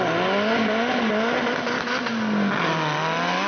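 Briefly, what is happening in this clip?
Drag-racing car engines revving hard.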